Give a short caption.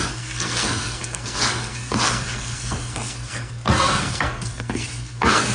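Cork wallpaper being worked by hand on the wall: repeated rubbing and smoothing strokes over the cork, with scattered sharp taps and clicks. A steady low hum sits underneath.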